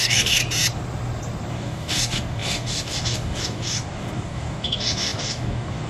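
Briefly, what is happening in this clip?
Carolina wren calling in repeated bursts of rapid chattering notes.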